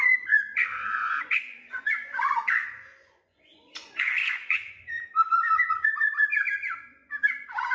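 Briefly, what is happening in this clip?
Male white-rumped shama singing a run of loud, varied whistled phrases separated by short pauses.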